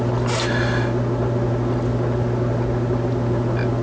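Low, steady background hum, with a short breath-like hiss about half a second in.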